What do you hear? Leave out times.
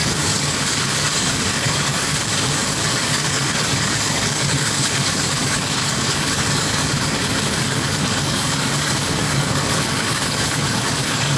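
Burrell steam traction engine running as it travels along a road: a steady, even mechanical noise throughout.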